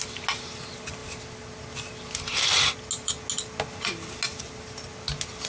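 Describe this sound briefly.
Hex screwdriver tightening screws into a carbon-fibre quadcopter frame: irregular sharp clicks and taps of the driver and the frame plates being handled.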